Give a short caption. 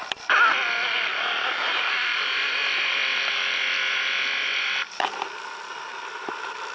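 Steady outdoor chorus of frogs and insects.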